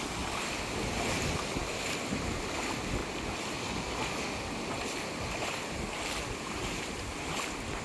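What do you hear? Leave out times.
Small surf breaking and washing up over a sandy beach, a continuous wash of water with wind gusting on the microphone.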